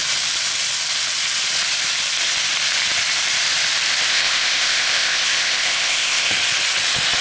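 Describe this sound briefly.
Sliced onions, red bell pepper and mushrooms, later joined by raw beef strips, sizzling in a hot oiled frying pan: a steady hiss.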